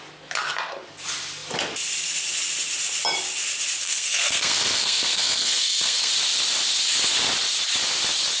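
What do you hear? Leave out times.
Pressure cooker whistle.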